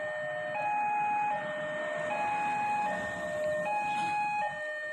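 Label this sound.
crossing alarm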